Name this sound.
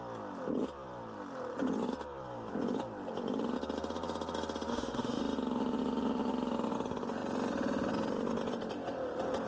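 dirt bike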